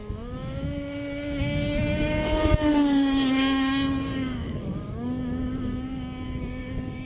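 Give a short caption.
Radio-controlled catamaran race boat running at speed, its motor a steady high note with many overtones.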